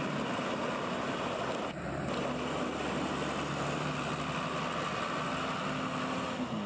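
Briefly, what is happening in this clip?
2004 Case IH MXM155 Maxxum tractor's 153 hp CNH diesel engine running as the tractor drives.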